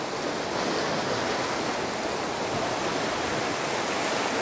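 Sea surf breaking and washing over rocks, a steady rushing hiss with no separate crashes standing out.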